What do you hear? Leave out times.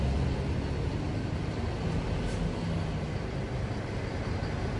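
Mercedes-Benz coach's diesel engine idling close by, ready to pull away.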